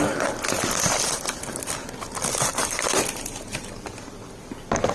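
Plastic shrink wrap being torn off a cardboard trading-card box, crinkling and tearing in several bursts, the loudest near the end.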